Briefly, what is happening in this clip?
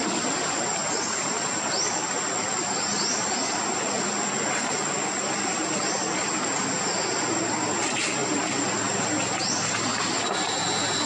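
Outdoor ambience dominated by a steady, high-pitched insect drone.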